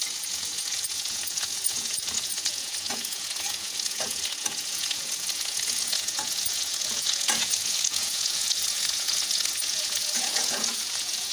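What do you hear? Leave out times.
Sliced spiny gourd (chathail) sizzling steadily in hot oil in a non-stick frying pan while a spatula stirs it, scraping the pan now and then.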